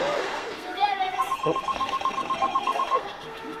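A telephone ringing with a rapid trill, starting about a second in and lasting about two seconds, after a person's voice in the first second.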